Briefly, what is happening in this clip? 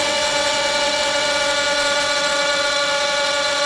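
Motor and propeller of an FPV model plane, heard through its onboard camera.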